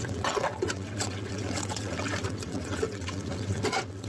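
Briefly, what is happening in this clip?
Tap water running into a kitchen sink while steel utensils are rinsed, with repeated clanks and knocks of metal bowls and pans against each other and the sink.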